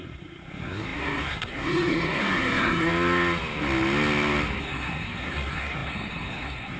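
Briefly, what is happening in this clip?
Pit bike's small single-cylinder engine pulling along a dirt trail, heard close up from the rider's helmet. The pitch rises and falls with the throttle.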